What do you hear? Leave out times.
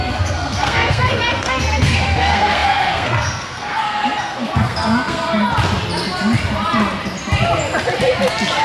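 Volleyballs being hit and thudding on the court floor, repeated irregularly, mixed with players' shouts and calls, echoing in a large sports hall.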